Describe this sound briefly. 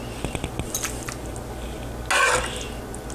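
Metal ladle scooping thick chili out of a red enamel pot into a bowl.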